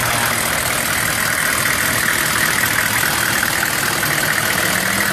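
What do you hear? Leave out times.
1997 GMC Sierra 3500's 6.5-litre V8 turbo diesel idling steadily.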